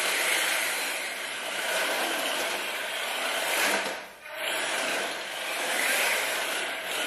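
SG216 Pro 1/16-scale four-wheel-drive RC drift car sliding across tile, its drift tyres giving a rasping scrape that swells and fades with each slide and drops out briefly about four seconds in.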